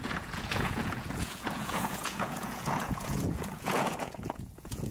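Footsteps wading through shallow, muddy marsh water in waders: irregular splashing steps, with a dog splashing through the water as well.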